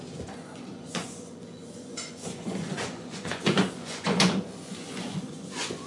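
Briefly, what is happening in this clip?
Electrical wires being handled and fed down through a hole in a wall's bottom plate: scattered rustling, light scrapes and small knocks.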